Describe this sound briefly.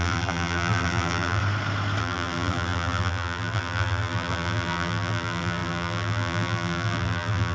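Small walk-behind road roller's engine running steadily.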